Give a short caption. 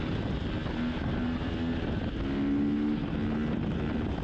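Several dirt bike engines running and revving as a group of riders rides off together, the pitch rising and falling with the throttle.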